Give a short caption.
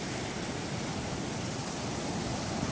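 Ocean surf breaking over a flat rock shelf and washing off its edge, a continuous splashing rush that swells now and then as bigger waves come in.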